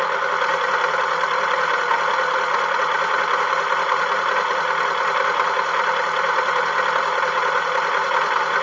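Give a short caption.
Engine of a Volkswagen vehicle running steadily, an even, unchanging hum.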